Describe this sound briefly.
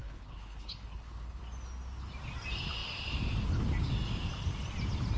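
Small songbirds chirping.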